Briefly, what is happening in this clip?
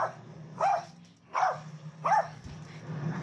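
Small dog barking repeatedly at the person, worked up during rough play.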